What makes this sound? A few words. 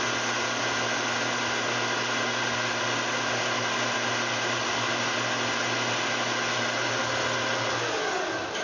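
metal lathe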